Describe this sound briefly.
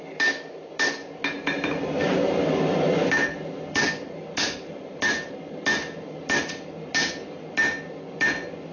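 Hand hammer forging a red-hot 4140 steel axe head on an anvil.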